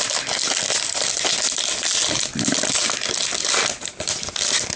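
Foil wrapper of a Pokémon booster pack crinkling and tearing as it is opened by hand: a dense crackle of many small crackles that thins out near the end.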